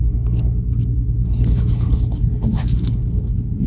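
Scattered light scratches and sharp little ticks of an X-Acto craft knife scraping through paint into a clay bowl, mixed with the bowl being handled, over a low steady hum.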